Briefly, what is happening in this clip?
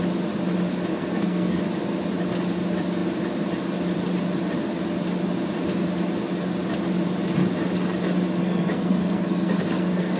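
Airliner engines heard from inside the passenger cabin, a steady hum while taxiing.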